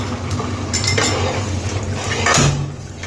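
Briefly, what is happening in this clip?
Beaten eggs sizzling in hot oil in a square pan while a spatula stirs and scrapes them against the pan bottom, with small clicks throughout.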